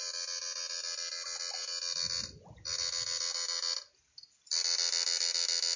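Electric-fishing shocker buzzing loudly as its probes are held in the stream, a rapidly pulsing high-pitched drone in two long bursts with a gap of under a second about four seconds in. The buzz marks the current being sent through the water to stun fish. A short low noise is heard about two seconds in.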